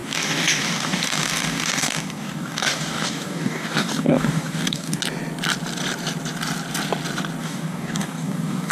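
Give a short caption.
Onions being pulled and handled: dry, papery onion leaves and skins rustling and crackling in irregular, sharp bursts.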